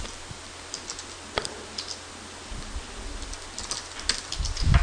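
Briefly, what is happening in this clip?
Computer keyboard typing: scattered key clicks, some in short quick runs, over a steady low hum.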